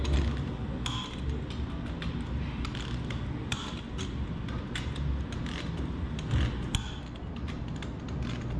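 Ratchet wrench clicking in short irregular runs as bolts on a driveshaft U-joint yoke are tightened to 45 foot-pounds, with metal parts clinking against the bench.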